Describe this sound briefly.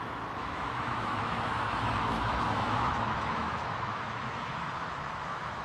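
A car passing on a nearby road.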